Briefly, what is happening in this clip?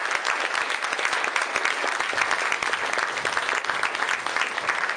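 Audience applauding.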